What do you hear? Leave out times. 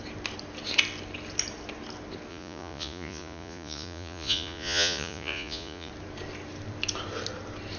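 Close-miked eating of panta bhat by hand: fingers squelching through water-soaked rice on a plate, with wet smacks and chewing in many short, irregular clicks. A steady low hum runs underneath.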